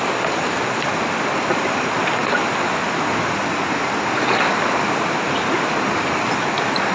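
Steady rush of a fast, shallow river current running over rocks, with a few light knocks.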